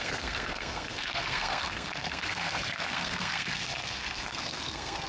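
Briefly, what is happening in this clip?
Water pouring steadily from a 20-litre plastic container onto a heap of dry sand-and-cement mix, splashing into the pool that gathers on it: the water being added to the mix for cement blocks.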